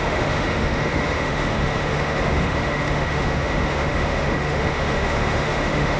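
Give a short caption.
Motorcycle engine running on the move, with road and wind noise and a steady high whine.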